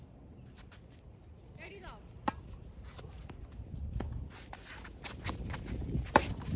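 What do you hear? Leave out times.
Tennis rally on a hard court: sharp pops of racket strikes and ball bounces at irregular intervals.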